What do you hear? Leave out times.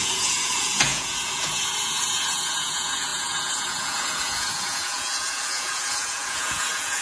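Saddle-tank steam locomotive hissing steam from its cylinders as it pulls away.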